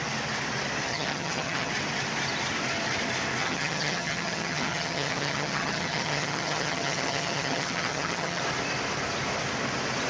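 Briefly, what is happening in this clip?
WDM2 diesel locomotive's 16-cylinder ALCo engine running steadily close by, with a high thin whine over it.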